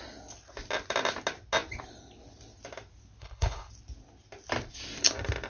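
A stack of baseball trading cards being handled in gloved hands and squared on a table mat: faint scattered taps, slides and rustles of card edges.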